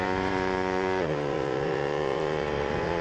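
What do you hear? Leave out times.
Ducati Panigale 1199R's Superquadro V-twin heard onboard at racing speed, over wind and road noise.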